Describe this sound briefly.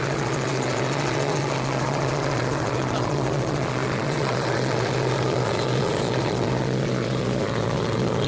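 Small two-bladed helicopter running on the ground, its engine giving a steady, even-pitched hum that does not change.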